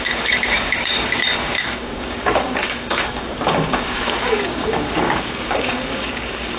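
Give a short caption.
Beaten eggs sizzling in a hot buttered frying pan.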